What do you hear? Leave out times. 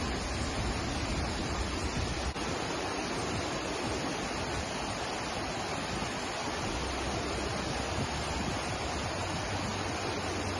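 Sekinoo Falls, a waterfall making a steady, loud rush of falling water.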